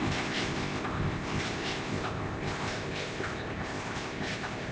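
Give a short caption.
Automatic pouch packing machine running: a steady mechanical clatter with a regular beat of strokes over a constant hum.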